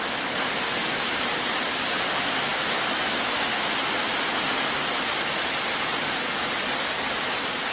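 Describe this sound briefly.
Heavy rain pouring steadily without letup, drumming on a corrugated metal roof overhead.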